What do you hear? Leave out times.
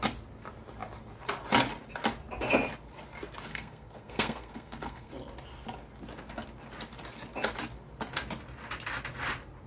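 Cardboard box being opened by hand.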